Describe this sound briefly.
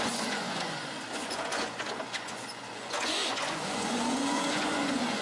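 Diesel engine of a White GMC Amrep automated side-loader garbage truck revving up through its gears as it pulls away. After a cut, the engine rises and falls with each cycle of the hydraulic lift arm, with sharp bangs as the cart is slammed and dumped and air brakes hissing.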